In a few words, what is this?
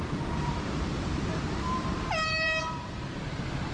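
air horn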